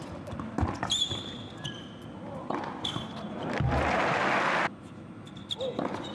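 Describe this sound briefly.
Tennis rally: sharp pops of racket strings hitting the ball and ball bounces, with high squeaks of tennis shoes on the court.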